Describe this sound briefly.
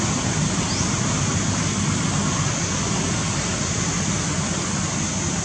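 Outdoor ambience: a steady high-pitched drone.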